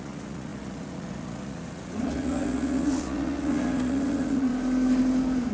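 Diesel engine of a Euro 5 Alexander Dennis Enviro200 Dart bus with Allison automatic gearbox, heard from inside the saloon. It runs at a steady idle, then about two seconds in its pitch jumps up and it gets louder with a deeper rumble. It holds that higher speed for about three and a half seconds before dropping back near the end.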